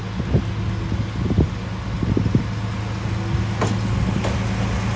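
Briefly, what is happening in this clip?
Tarumi Railway Haimo 295-type diesel railcar pulling slowly into a station, its diesel engine running with a steady low drone that grows louder as it comes close.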